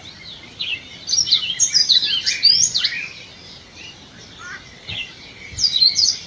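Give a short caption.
Small birds chirping: quick high chirps in two busy spells.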